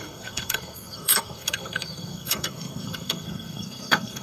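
Scattered sharp metallic clicks of a steel spanner fitting onto and turning the 13 mm belt-adjustment bolt by a power tiller's idler pulley, the loudest about one and a half and two and a half seconds in.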